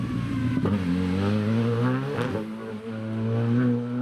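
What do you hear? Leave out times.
Rally car engines revving hard. The pitch climbs and falls again and again through gear changes and lifts of the throttle.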